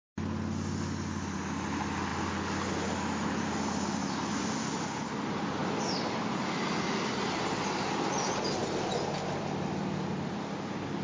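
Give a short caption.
Mercedes-Benz E230 (W211) petrol six-cylinder with an aftermarket exhaust, loud.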